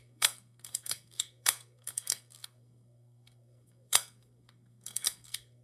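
Leica M3's mechanism being worked by hand with the back open: quick clusters of small mechanical clicks, with a single sharper, louder click every second or two, the loudest about four seconds in.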